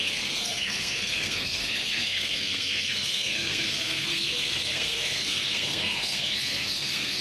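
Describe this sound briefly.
Mynas chattering in a dense, shrill, unbroken chorus that holds steady at the same level throughout.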